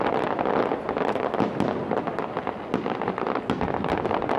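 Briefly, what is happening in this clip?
Aerial fireworks display: a dense, unbroken barrage of shell bursts and crackling bangs.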